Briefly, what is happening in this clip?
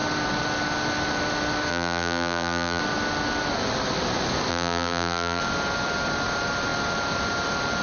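Brushless electric motor (NTM 35-30A, 1400 kV) and 9x6 propeller of a Bixler 2 RC plane whining steadily in flight, with wind rush over the airframe.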